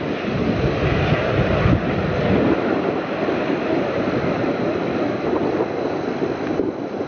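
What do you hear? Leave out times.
Airbus A380's four Rolls-Royce Trent 970 engines heard from a distance on landing approach: a steady low roar.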